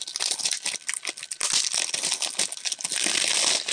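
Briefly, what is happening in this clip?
Clear plastic shrink-wrap being picked at, torn and peeled off a Blu-ray case.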